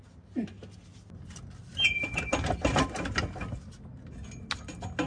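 Irregular metal knocks, clunks and scraping as a 1973 Volvo 164's Borg-Warner 35 automatic transmission is worked down on a floor jack while it is hung up on something. The knocking gets busier and louder about two seconds in, with a short squeak.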